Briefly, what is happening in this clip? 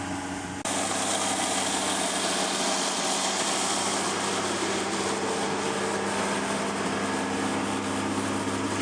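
Case Quadtrack tracked tractor's diesel engine running steadily under load, hauling a deep-tine cultivator through the soil.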